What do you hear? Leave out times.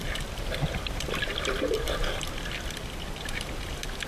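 Underwater ambience heard through a GoPro housing.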